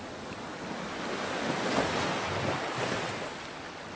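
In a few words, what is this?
ocean waves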